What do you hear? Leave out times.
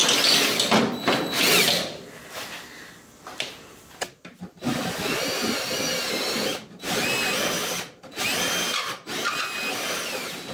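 Cordless drill cutting a hole through a sheet-metal firewall.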